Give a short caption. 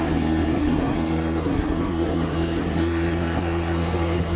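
Yamaha R3's 321 cc parallel-twin engine running hard, heard from on board while lapping a race track. The engine note climbs slowly.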